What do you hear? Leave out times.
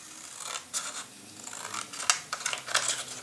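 Scissors cutting through black cardstock.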